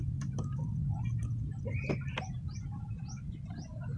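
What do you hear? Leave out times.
Birds chirping over a steady low hum.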